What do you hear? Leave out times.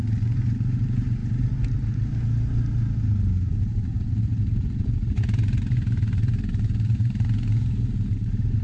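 ATV engine running steadily at low revs over a rough trail.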